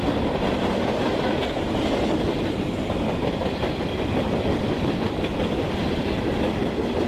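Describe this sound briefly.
Freight train's covered hopper cars rolling past close by: a steady rumble of steel wheels on rail with rapid clickety-clack over the rail joints.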